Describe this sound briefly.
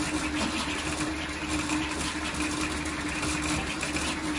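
Large toolchanger 3D printer printing at high speed (up to 300 mm/s): its stepper motors buzz and whir in rapid, constantly changing moves as the print head darts back and forth, over a steady hum.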